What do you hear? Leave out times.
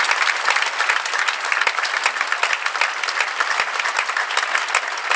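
Audience applauding: many hands clapping together, starting suddenly and keeping up steadily.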